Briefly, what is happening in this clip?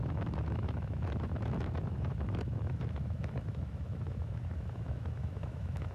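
Motorcycle riding at road speed: a steady low rumble of engine and wind buffeting the microphone, with scattered sharp clicks.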